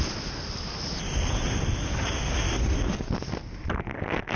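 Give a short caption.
Ocean water rushing and splashing, with a steady low rumble and wind on the microphone in the first part.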